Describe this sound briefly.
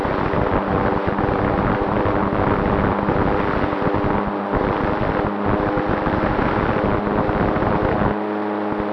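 Onboard sound of a radio-controlled ASW28 scale model glider's nose motor and propeller running steadily in flight: a steady droning tone under heavy wind rush and buffeting on the onboard microphone.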